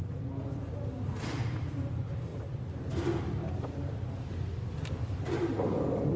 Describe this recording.
In this ambience you can hear what it feels like to be inside the El Tintal Library, you are able to hear someone passing book's pages, people talking, arranging books and moving chairs, also, since it's next to an avenue you can hear some cars' horn.